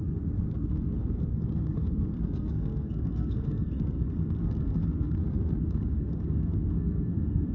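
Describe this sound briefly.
Boeing 737-500's CFM56-3 turbofan engines at takeoff power, heard inside the cabin over the wing as a loud, steady rumble through the takeoff roll, liftoff and climb-out.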